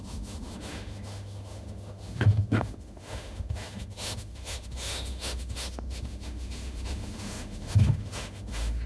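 Paintbrush bristles scrubbing wood hardener into a soft, rotten wooden shed plank in many short, scratchy strokes, with a couple of knocks against the wood, the loudest about seven and a half seconds in.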